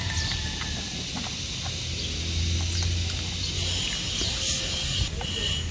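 Scattered light clicks and knocks of a plastic coolant jug being handled and unsealed, over a steady high hiss and a low background rumble.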